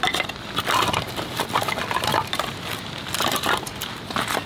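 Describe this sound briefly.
Split dry firewood being handled: pieces knocking and clattering against each other as they are picked off a pile.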